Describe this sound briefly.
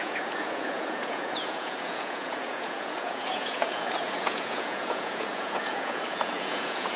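Outdoor ambience: a steady, high-pitched drone of insects in several layered tones over a constant low background hum, with scattered short high chirps and ticks.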